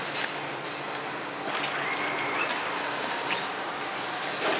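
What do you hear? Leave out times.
Automated crate-stacking machine running, its pneumatic gripper giving off repeated short hisses of air over a steady machine noise.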